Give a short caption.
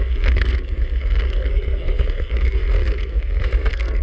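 A mountain bike rolling fast down a rough gravel and dirt forest trail: tyre noise and a constant clatter of knocks and rattles from the bike over the bumps, under heavy wind rumble on the camera's microphone.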